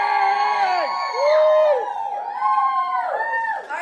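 A group of young children cheering and yelling together, several long held shouts in a row, each falling away in pitch at the end.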